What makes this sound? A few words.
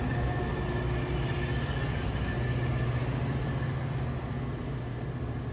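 commuter train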